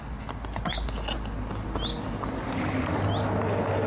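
A small bird chirping short single notes about once a second, over faint clicks and rustles as the chainsaw's air filter is unscrewed and lifted out. A low hum grows louder in the second half.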